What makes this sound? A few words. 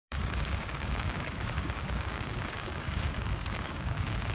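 rain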